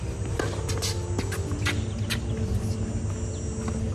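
A tennis ball struck hard with a racket on a serve, one sharp crack about half a second in, followed by a few much fainter knocks of the ball as the point plays out.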